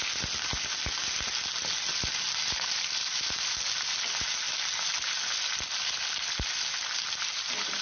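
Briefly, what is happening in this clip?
Sawi (choy sum) greens sizzling loudly in hot oil in a metal wok, just dropped in and being stir-fried. The spatula makes frequent short scrapes and knocks against the wok.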